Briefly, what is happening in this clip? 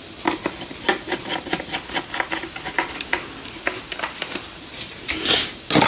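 Terminal-box cover of a water pump motor being handled and fitted back on: scattered light clicks and taps.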